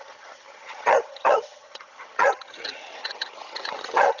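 A dog barking: a run of short, sharp barks at uneven intervals.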